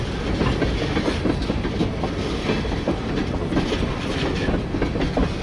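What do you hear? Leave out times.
Freight train cars (tank cars and covered hoppers) rolling past at close range.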